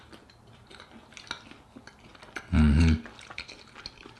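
A person chewing a mouthful of curry-soaked bread, with soft wet clicks of the mouth. About two and a half seconds in comes a short hummed 'mmm'.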